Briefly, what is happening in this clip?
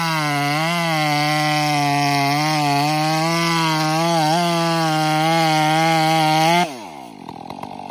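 Stihl MS 500i fuel-injected two-stroke chainsaw with a 25-inch bar cutting through a tree trunk at full throttle, its pitch dipping and recovering under load.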